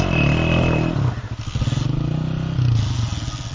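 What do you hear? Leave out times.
Motorcycle engine revving up and down as the bike is ridden through a shallow, stony canal, with water splashing.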